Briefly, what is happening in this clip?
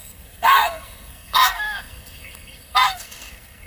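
Domestic geese honking.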